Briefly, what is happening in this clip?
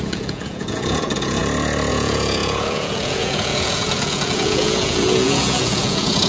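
Classic two-stroke scooters riding past one after another, each engine rising and falling in pitch as it passes.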